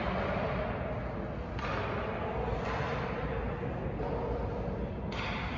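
Ice hockey rink ambience during practice: a steady wash of noise from skates on the ice, with occasional knocks of sticks and pucks.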